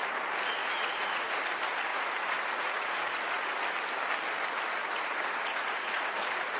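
A large arena audience applauding steadily, dense clapping without a break.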